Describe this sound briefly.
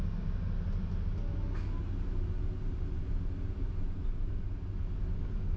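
Steady low rumble of a London bus's engine and road noise, as heard riding inside the bus.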